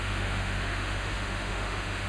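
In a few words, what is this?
boat engine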